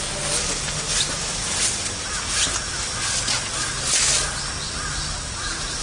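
Footsteps of a person walking on pavement, short sharp steps about every three-quarters of a second, the firmest about four seconds in. Crows caw faintly at times in the background.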